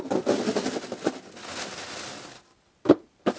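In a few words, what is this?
plastic bag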